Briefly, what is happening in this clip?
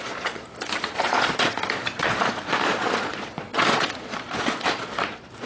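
Foil-lined Mountain House freeze-dried meal pouch crinkling as it is handled and pulled open, irregular rustles and crackles rising and falling several times.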